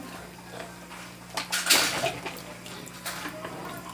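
Tomato sauce poured from a carton into a metal pot of pumpkin stew, then a spoon stirring and scraping against the pot: a few soft scrapes and clinks, the loudest about two seconds in, over a low steady hum.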